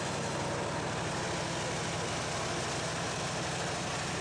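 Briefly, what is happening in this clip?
1975 Jelcz 021 articulated city bus's diesel engine idling steadily with the bus standing still, an even low running note that does not rise or fall.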